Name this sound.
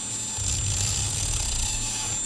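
rotary tool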